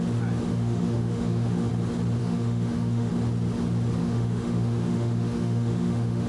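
Cabin noise of a Cessna T303 Crusader in cruise: its twin turbocharged six-cylinder piston engines and propellers drone steadily inside the cockpit. The drone swells and fades about twice a second, the beat of two engines not quite in sync.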